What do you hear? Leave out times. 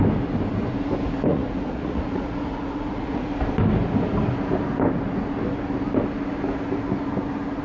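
Distant aerial fireworks shells bursting.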